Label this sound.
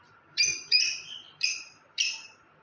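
lovebird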